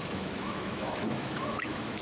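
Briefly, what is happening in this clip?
Water splashing, trickling and dripping as a whole raw chicken is washed by hand in a basin of water.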